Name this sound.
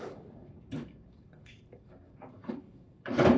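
freezer drawer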